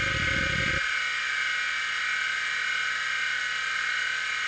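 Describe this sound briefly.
Maxtor XT-8380S 5.25-inch full-height hard drive spinning with a steady high whine.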